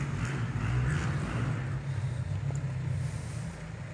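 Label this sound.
truck engine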